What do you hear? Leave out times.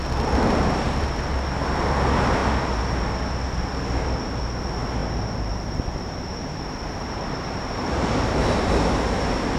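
Steady rumble of traffic on Rainbow Bridge, swelling again and again as vehicles pass close, with a thin constant high tone underneath.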